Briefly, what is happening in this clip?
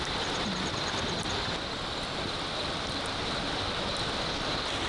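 Steady rush of flowing water, like a forest stream, under a faint steady high whine.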